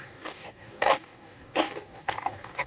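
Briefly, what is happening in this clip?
Hands crushing and crumbling lumps of dry dirt in a plastic basin.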